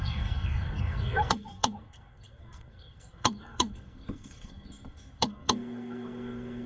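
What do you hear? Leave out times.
Outdoor ambience: a low rumble with birds chirping in quick falling notes.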